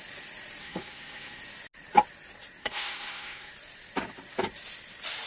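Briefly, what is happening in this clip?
Pancake batter sizzling as it is poured into hot pancake pans on a gas stove.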